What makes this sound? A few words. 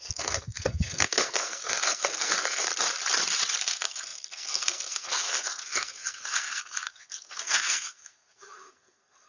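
shrink wrap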